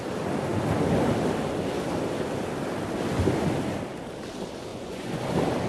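Ocean waves washing, with wind: a steady rush of surf that eases for a moment about two-thirds of the way through, then swells again.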